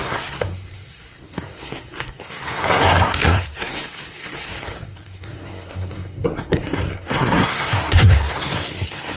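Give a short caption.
A gloved hand mashing and squeezing recycled powder into water in a basin, working it into a wet paste.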